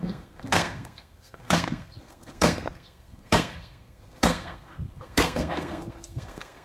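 A series of sharp knocks, about nine of them, coming roughly once a second at an even pace.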